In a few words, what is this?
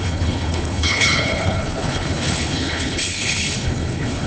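freight train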